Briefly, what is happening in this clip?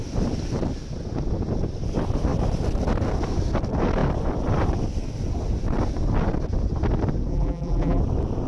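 Wind buffeting the microphone in a steady low rumble, with small waves breaking and washing up the sand.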